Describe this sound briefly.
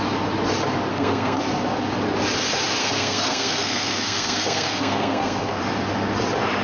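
Automatic sachet packaging machines running.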